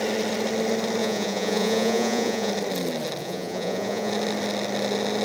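A vehicle engine running steadily, its pitch dipping about two and a half seconds in and then holding a little lower as the engine slows.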